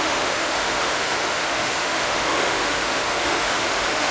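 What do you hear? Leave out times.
Steady rushing wash of river water, an even, unbroken noise.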